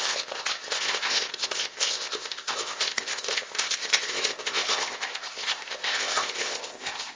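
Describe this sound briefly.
Metallic anti-static shielding bag crinkling and crackling as a motherboard is pulled out of it, a dense run of crackles throughout.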